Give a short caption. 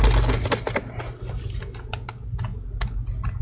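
Irregular small clicks and taps of a precision screwdriver driving screws back into a laptop's metal hinge.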